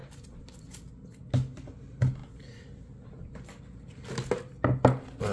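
Mail packages being handled on a table: several sharp knocks and clicks with some rustling, and a brief bit of voice near the end.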